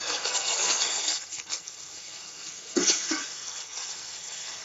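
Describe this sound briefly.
Thin plastic bag rustling and crinkling as hands open it and pull a handbag out.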